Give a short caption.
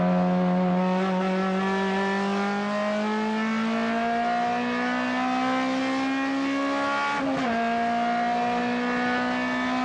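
Acura RSX Type S race car's 2.0-litre four-cylinder engine heard from inside the cabin, running hard with its pitch climbing slowly through long pulls.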